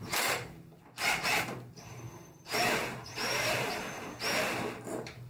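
Cordless power driver spinning in two short bursts, then a longer run of about two and a half seconds with a high motor whine that stops and starts a few times, unscrewing a bolt from the motorcycle's top trim.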